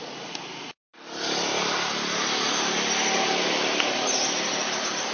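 The sound cuts out briefly about a second in, then a steady, even outdoor noise fades in and holds, with no clear rhythm or tone.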